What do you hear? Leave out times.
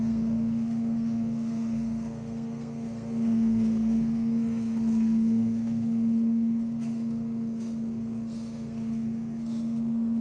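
Leaf vacuum's engine running at a steady drone, swelling and easing a little.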